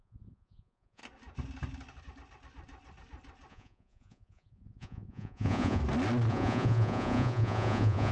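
VAZ 2108's tuned 16-valve engine with four individual throttle bodies being started: the starter cranks for about three seconds, there are a few short tries, then the engine catches about five and a half seconds in and runs loud, its speed rising and falling a little.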